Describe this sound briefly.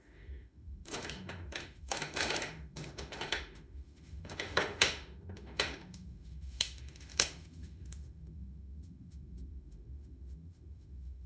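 Felt-tip textile markers being handled: a run of sharp clicks and rustles as the pens are put down, picked up and uncapped.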